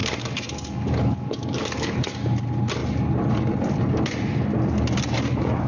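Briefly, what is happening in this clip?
Twin-shaft plastic shredder's hooked blades biting into a rigid plastic bucket: repeated sharp cracks and snaps as the plastic splits, over the steady low hum of the drive.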